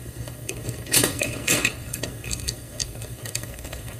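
Light clicks and taps of small steel nuts, bolts and aluminium plates being handled as fingers thread nylon-insert lock nuts onto the bolts, with two sharper clicks a little over a second in.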